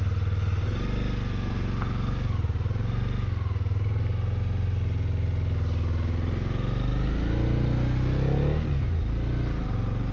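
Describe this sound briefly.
Motorcycle engine running under way.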